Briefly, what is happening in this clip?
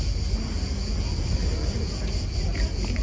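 A steady, high-pitched chorus of chirring insects with a fast, even pulse.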